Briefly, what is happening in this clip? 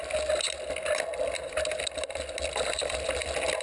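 Mountain bike riding fast over a dirt singletrack, heard from an on-board camera: a steady rush of wind and tyre noise broken by frequent short rattles and knocks as the bike hits bumps.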